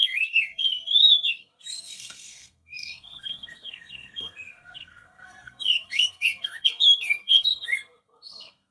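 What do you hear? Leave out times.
Oriental magpie-robin singing.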